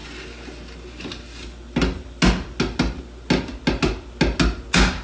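Drink cartons and bottles being shifted and set down on a countertop: a run of irregular knocks and thuds starting about two seconds in, the loudest near the end.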